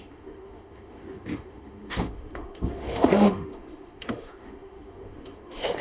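People eating juicy watermelon slices at speed: a scatter of short wet bites and chewing mouth sounds. The loudest come a little after two seconds and around three seconds in.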